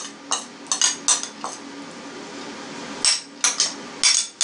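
Metal spoon knocking and scraping against a porcelain plate, moving fried onions off it into a mixing bowl. There is a run of sharp clinks, a pause of about a second and a half, then a few louder knocks near the end.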